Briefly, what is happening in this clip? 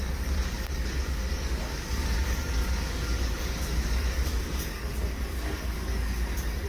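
Scania-chassis ADL Enviro 300 single-deck bus running, heard from inside the passenger saloon: a steady low engine rumble.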